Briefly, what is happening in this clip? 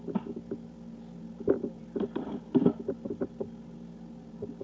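Steady low mechanical hum with scattered clicks and taps of a fork working a baked potato against a plate.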